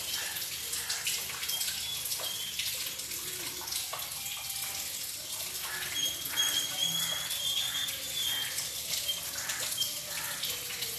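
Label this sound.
bird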